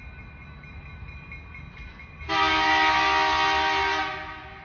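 The air horn of an approaching BNSF EMD SD70 diesel locomotive sounds one long chord blast. It starts suddenly about two and a half seconds in and fades out after about a second and a half, over a low rumble.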